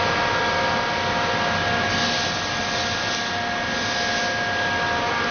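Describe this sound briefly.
OKK PCV-50 CNC vertical machining center milling aluminum under flood coolant: a steady whine of several tones over a hiss of coolant spray.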